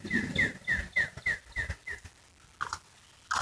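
A songbird singing faintly: a quick run of short notes that each slide down in pitch, about four a second, stopping about two seconds in. Two brief sharp clicks follow near the end.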